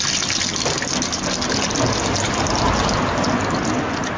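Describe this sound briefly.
Water gushing from the inlet into the drum of an LG top-loading washing machine as it fills.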